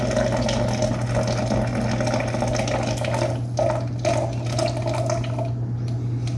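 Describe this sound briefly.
Hot water poured from an electric kettle into a French press of coffee grounds.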